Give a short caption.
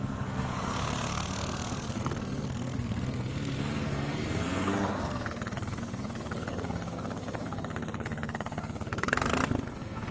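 ATV engine running and revving.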